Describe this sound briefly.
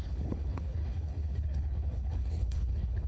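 Norfolk Southern freight train rolling past, a loud, steady low rumble of the cars on the rails.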